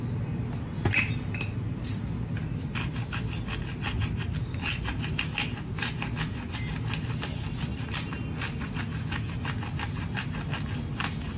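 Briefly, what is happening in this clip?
Hand pepper mill grinding mixed peppercorns.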